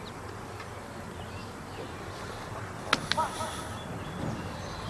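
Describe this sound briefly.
Open-air background with faint bird chirps.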